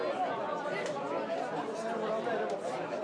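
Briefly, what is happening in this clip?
Spectators chattering: many voices talking over one another at once, fairly loud and steady.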